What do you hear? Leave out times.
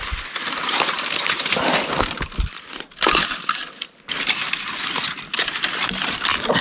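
Hand saw cutting through a dry branch in two long runs of quick, even strokes with a pause between, the blade ringing on each stroke.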